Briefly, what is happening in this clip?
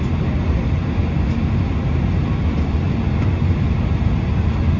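Steady low drone inside the cabin of an Airbus A319 on the ground, heard from a window seat.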